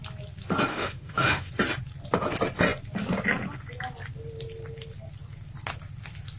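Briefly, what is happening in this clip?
Spatula scraping and knocking against a wok while onion and chicken are stir-fried: a run of short scrapes and taps.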